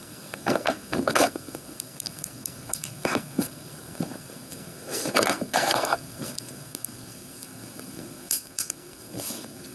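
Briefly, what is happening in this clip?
Small plastic Lego pieces being handled and pressed together.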